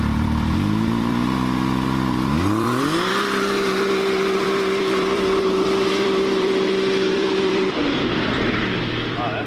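Modified Can-Am Maverick X3's turbocharged three-cylinder engine under hard acceleration on dirt. It climbs in pitch, rises sharply about two and a half seconds in, holds one steady high note for several seconds, then drops away near the end.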